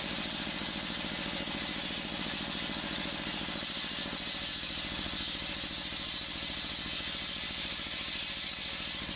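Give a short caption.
Belt-driven circular saw bench running steadily while its blade rips coconut-wood planks lengthwise into rafter strips.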